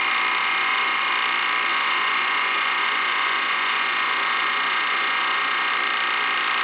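Carrier refrigeration compressor running steadily with a constant mechanical hum and whine while refrigerant vapor is charged into its suction side; the sound fades out near the end.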